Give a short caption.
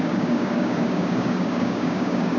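Steady running noise inside a 1966 MR-63 rubber-tyred Montreal metro car in a tunnel.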